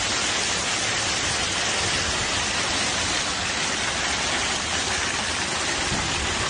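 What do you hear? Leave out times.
Heavy hail and rain falling hard in a hailstorm: a loud, dense, steady hiss with uneven low rumbling underneath.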